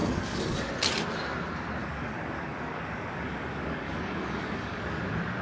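Steady low outdoor background noise with no distinct source, and a faint single tick about half a second in.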